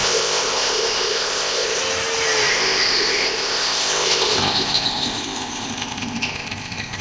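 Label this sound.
angle grinder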